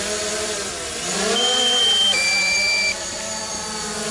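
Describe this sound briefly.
Quadcopter drone hovering and descending to land.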